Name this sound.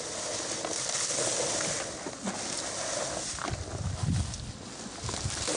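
dry grass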